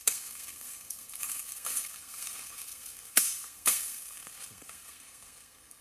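Rustling through forest undergrowth with three sharp woody cracks, the two loudest about half a second apart in the middle.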